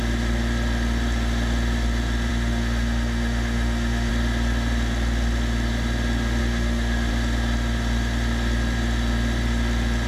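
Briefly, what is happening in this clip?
Cessna TU-206D's turbocharged six-cylinder engine and propeller droning steadily in flight, with no change in power.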